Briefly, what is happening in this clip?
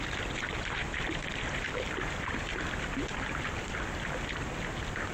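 Wild boar foraging close to the camera.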